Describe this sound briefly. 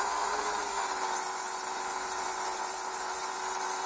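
Small high-speed power tool, a rotary tool, running with a steady whine that starts a moment in, its pitch wavering and dipping slightly as it cuts down the plastic louvers of a car air vent.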